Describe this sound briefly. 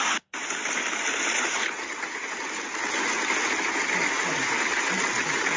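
Heavy hail pelting down on a deck, a pergola roof and a garden: a dense, steady roar of hailstones striking.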